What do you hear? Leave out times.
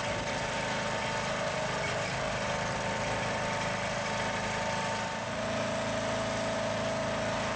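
Walk-behind chain trencher's small gas engine running steadily while its digging chain cuts a trench in dry soil.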